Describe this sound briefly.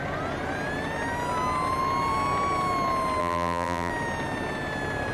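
Fire engine siren wailing.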